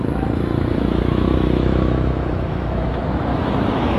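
Street traffic noise: a motor vehicle's engine running close by, swelling about half a second in and easing off, over a steady low rumble of traffic.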